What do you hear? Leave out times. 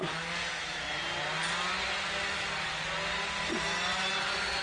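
Chainsaw engine running while trees are cut, its pitch rising and falling as it revs up and down, with a few sharp clicks over it.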